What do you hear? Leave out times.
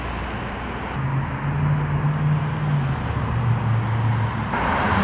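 Street traffic noise: a steady wash of passing vehicles with a low engine hum that shifts in pitch now and then.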